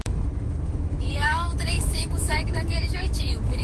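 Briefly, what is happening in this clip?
Steady low road and engine rumble inside a moving car's cabin on a highway, with a voice running over it through most of the stretch.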